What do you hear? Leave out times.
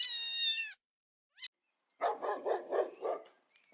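A run of separate animal sounds.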